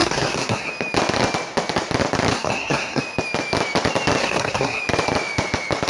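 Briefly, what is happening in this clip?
Fireworks display: a dense, unbroken barrage of crackling bangs and pops.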